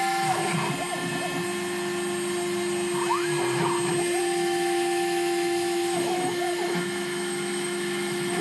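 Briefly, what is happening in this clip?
Dremel rotary tool running at a steady whine as the spindle of a DIY Solsylva CNC router cutting insulation foam. Over it.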